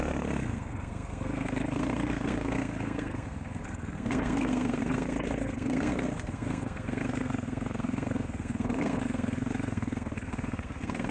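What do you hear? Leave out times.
KTM 500 dirt bike's single-cylinder four-stroke engine being ridden hard off-road, revving up in several sharp throttle bursts and dropping back between them.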